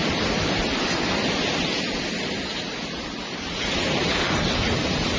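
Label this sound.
ocean waves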